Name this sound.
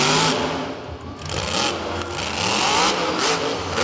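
monster truck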